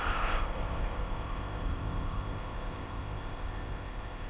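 The Robin DR400/180's four-cylinder Lycoming engine and propeller drone steadily in the cockpit during the climb-out after takeoff. A hiss drops away about half a second in.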